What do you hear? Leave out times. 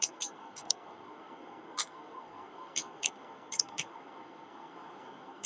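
Computer keyboard keystrokes: about a dozen short, sharp clicks at an uneven pace, some single and some in quick runs of two or three.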